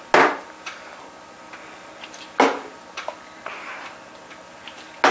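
Plastic water bottle knocking on a wooden tabletop: three sharp knocks about two and a half seconds apart, with a few faint clicks between, as bottles are flipped onto the table and set down.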